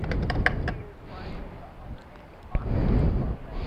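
A fuel pump nozzle being hung back on the pump, a quick run of clicks and clatter in the first second, over a low rumble that grows louder near the end.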